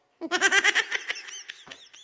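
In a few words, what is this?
laughter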